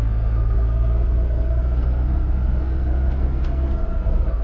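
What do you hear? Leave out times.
Engine and road rumble inside the cab of a classic Hymer motorhome on the move.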